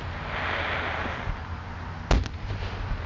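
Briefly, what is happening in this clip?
Fireworks display bursting.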